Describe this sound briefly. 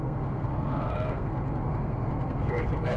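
Steady low drone of a semi truck's engine and road noise heard inside the cab while driving, with a man's voice speaking in short fragments over it.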